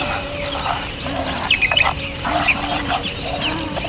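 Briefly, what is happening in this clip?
Birds, chickens among them, calling and chirping repeatedly, with scattered short clicks and knocks.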